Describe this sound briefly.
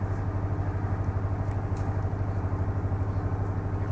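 An engine running steadily nearby, a low hum with a rapid, even chugging.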